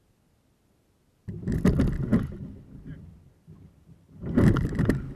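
Kayak paddle strokes: two loud splashing strokes about three seconds apart, the first about a second in.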